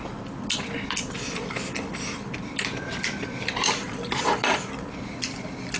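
Eating utensils clinking: a spoon tapping and scraping in a small bowl, then chopsticks clicking against a plate, in a scattering of sharp separate clicks.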